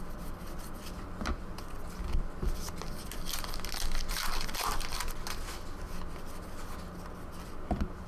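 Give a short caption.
Trading card pack wrappers being torn open and crinkled by hand, in three bursts of ripping and rustling, with quieter card handling between.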